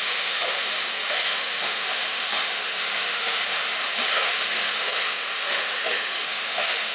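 Pullman coaches rolling slowly past along a platform, their wheels giving repeated clicks and knocks over the rail joints, under a steady hiss.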